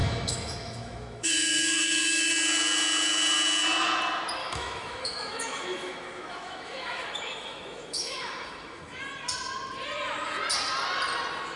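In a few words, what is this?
game horn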